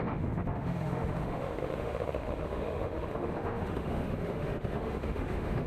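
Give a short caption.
Small motorcycle running steadily while riding along.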